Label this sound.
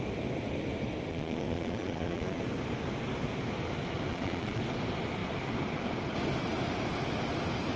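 waterfall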